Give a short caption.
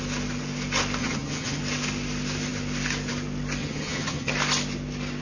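Thin plastic wrap crinkling and rustling as hands wrap and shape soft poundo yam swallow into balls.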